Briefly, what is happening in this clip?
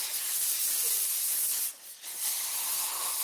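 Oxy-acetylene torch hissing loudly as its flame melts through a hard drive's metal case and throws sparks.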